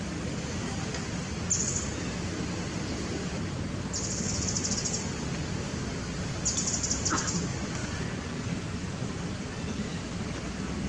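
Steady outdoor background noise, with three short high-pitched rasping trills made of rapid pulses: a brief one about one and a half seconds in, a longer one around the middle, and another a few seconds later.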